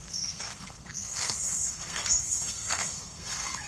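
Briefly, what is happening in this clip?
A baby monkey crying up in the trees.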